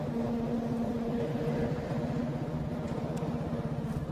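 Vehicle engine running steadily, a low even hum as it drives along.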